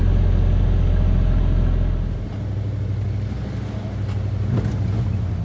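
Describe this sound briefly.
1985 Ford Bronco's engine running steadily while driving, a loud, deep drone.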